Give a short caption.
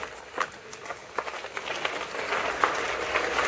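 Onewheel Pint X's tyre rolling over a gravel trail: a steady crunching crackle with scattered small clicks from the stones.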